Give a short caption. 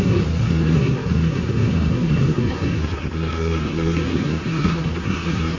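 Boat's outboard motor running steadily at speed while towing a tube.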